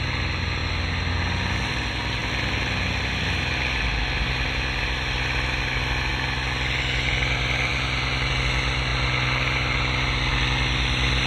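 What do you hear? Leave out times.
Landini Mythos tractor's diesel engine running steadily while pulling a cultivator, growing gradually louder.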